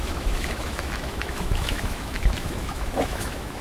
Ufergeräusche Lago die Poschiavo
Uferwellen, Lago di Poschiavo, Puschlav, Südbünden
19 July 2011, ~17:00